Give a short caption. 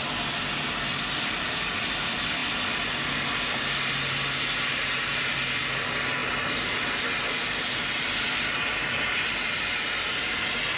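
Oxy-fuel cutting torch running with a loud, steady hiss as it cuts an old brake spider off a semi-trailer axle.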